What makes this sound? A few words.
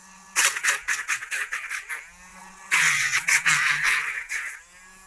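nail grinder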